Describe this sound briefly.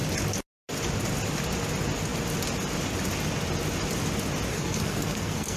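Steady rain falling, a continuous hiss with scattered individual drops ticking.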